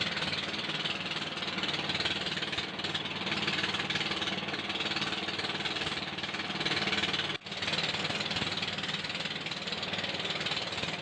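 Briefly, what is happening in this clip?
Yanmar 7 HP single-cylinder diesel engine running steadily under load, belt-driving a rice mill that is milling palay, with the dense rattling grind of the mill over the engine's beat.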